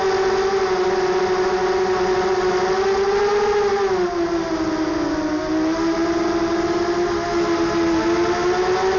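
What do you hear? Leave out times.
Brushless motors and propellers of a ZMR250 FPV quadcopter (DYS 1806 motors, Gemfan 5040 props) whining, recorded on board.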